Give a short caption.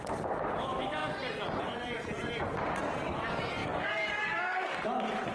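Men's voices calling out over a kickboxing bout, with a few sharp smacks in between.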